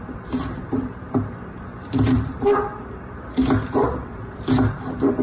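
Chef knife chopping green onions on a wooden cutting board: short, irregular knocks of the blade on the board. The loudest knock, a little before halfway, has a brief tone in it.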